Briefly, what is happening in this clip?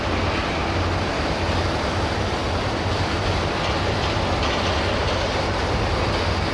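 Steam locomotives 142.044 and 230.142 and a tender rolling slowly over the rails, hauled in shunting by an LDH diesel-hydraulic shunter whose engine runs steadily underneath.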